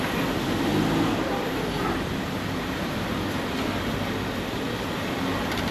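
Steady background din of a busy open-air restaurant, an even rumble with a low hum under it.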